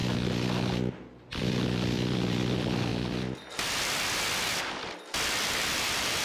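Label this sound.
machine gun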